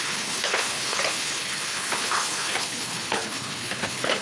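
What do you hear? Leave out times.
Pork and chopped vegetables sizzling as they are stir-fried in a pan. Irregular sharp taps and scrapes come from the spatula against the pan as it stirs.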